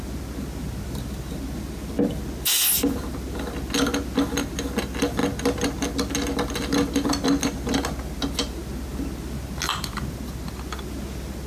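Whipping siphon's CO2 cartridge holder being unscrewed: a sharp hiss of leftover gas escaping about three seconds in, then a quick run of metallic clicks as the holder turns off the threads, and a second short puff of gas near the end.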